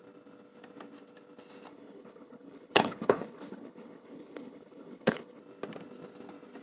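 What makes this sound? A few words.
camera handling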